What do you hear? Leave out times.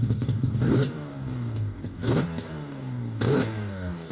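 Yamaha Banshee 350's twin-cylinder two-stroke engine idling and revved in about nine sharp throttle blips, each falling quickly back to idle.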